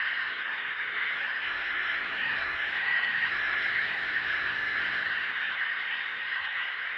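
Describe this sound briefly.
Wind buffeting the microphone of a sport motorcycle's onboard camera at track speed.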